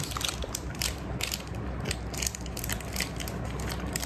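A person chewing a sticky caramel-like candy close to the microphone: a run of quick, irregular mouth clicks and smacks.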